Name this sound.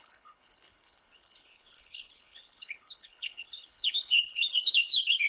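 birds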